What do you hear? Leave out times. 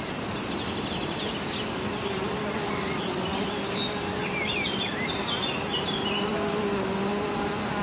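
Meadow insects.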